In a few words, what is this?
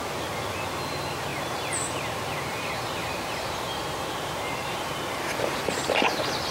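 turkey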